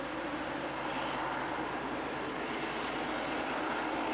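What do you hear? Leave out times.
Several BNSF diesel-electric freight locomotives running under power, their engine noise growing steadily louder as they approach and pass.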